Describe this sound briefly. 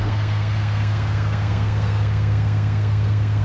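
Sightseeing boat's engine running with a steady low drone, under the rush of water and wind buffeting the microphone.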